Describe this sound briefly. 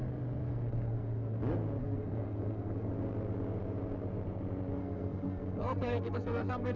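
Motorcycle engine running under way at road speed, heard from the rider's seat with wind noise, the engine note holding steady with small changes in pitch.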